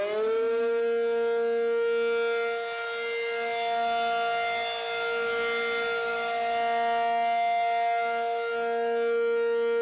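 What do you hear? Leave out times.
Federal Signal 500-DH-TT outdoor warning siren coasting down with its pitch slowly falling.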